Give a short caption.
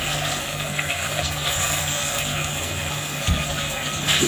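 Pot of potato and carrot stew simmering on a gas burner.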